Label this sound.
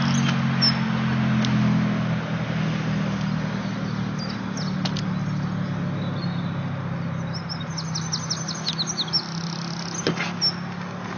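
bird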